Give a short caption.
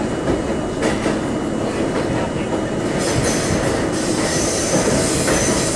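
New York City subway train running through a tunnel: a steady rumble of steel wheels on rail with occasional clicks of rail joints.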